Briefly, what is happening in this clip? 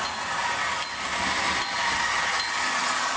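Marx clockwork toy train running on tinplate track: the wound spring motor whirring with a metallic rattle of gears and tin, with a regular light tick underneath.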